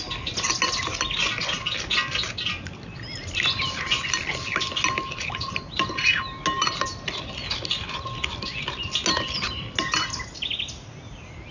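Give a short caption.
A metal spoon clinking and scraping against a ceramic bowl while a sauce is stirred, with many sharp clicks.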